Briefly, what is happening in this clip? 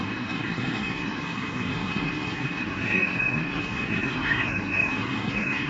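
Steady running noise of an air-bubble strawberry washing machine, its tank water churning.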